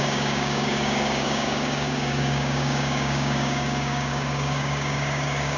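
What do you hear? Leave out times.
Engine of a working machine running steadily at a constant speed.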